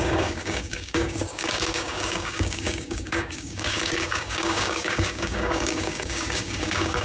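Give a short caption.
Dyed gym chalk blocks snapped and crushed between bare hands: a run of sharp cracks and dry crunching as the chalk crumbles into powder.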